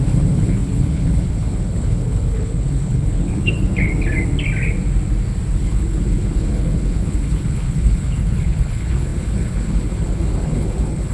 行天宮, Beitou District, Taipei City - birds, Aircraft flying through